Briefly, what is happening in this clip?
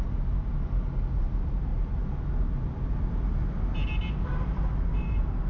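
Steady road and engine noise of driving through city traffic.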